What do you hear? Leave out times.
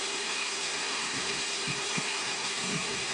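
Stand-mounted diamond core drill running steadily as it bores a core out of a concrete block: a constant motor hum with a steady whine.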